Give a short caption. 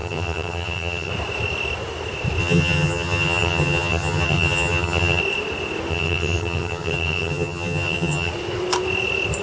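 Insects trilling: a steady, high-pitched chirring that pulses in short runs.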